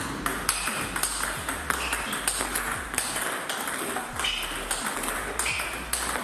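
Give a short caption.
Table tennis multiball drill.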